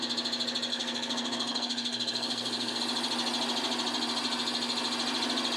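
Wood lathe running with a steady hum while a spindle gouge cuts beads into a spinning wooden bottle-stopper blank, throwing off shavings.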